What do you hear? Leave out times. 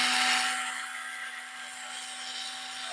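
Small Parkside cordless screwdriver running free with no load.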